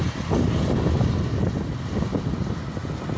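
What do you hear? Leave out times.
Changfa CF805N combine harvester with a turbocharged 95 hp engine running steadily as it cuts standing rice, with wind noise on the microphone.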